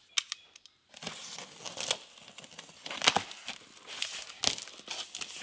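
Cardboard shipping box being opened by hand: packing tape tearing and cardboard flaps scraping and crackling, with several sharp snaps.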